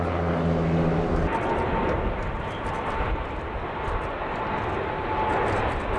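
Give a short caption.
Airbus A350-900's Rolls-Royce Trent XWB engines climbing out after takeoff, a steady low drone.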